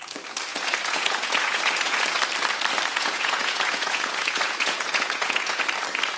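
Large seated audience applauding, the clapping building up over the first second and then holding steady.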